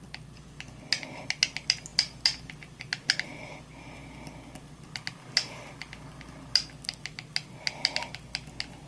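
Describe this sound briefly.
Small glass beaker tapping and clinking against the mouth of a glass jar as white powder is poured and shaken in, giving many irregular light clicks and ticks. A steady low hum runs underneath.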